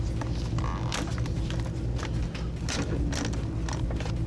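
Alfa Romeo Giulia QV steering wheel's faceplate trim being worked loose by hand at its corners: scattered clicks and creaks of the trim, over a steady low hum.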